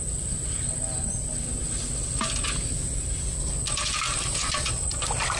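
Fish and prawns dropping and flapping in a water-filled pot as a china duari net trap is emptied: one sharp splash about halfway through, then a quick flurry of wet slaps and patters near the end.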